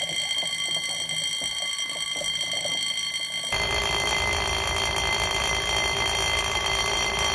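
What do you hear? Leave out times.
Electric fire sprinkler alarm bell ringing continuously, set off by the water flow of a sprinkler head that has just activated.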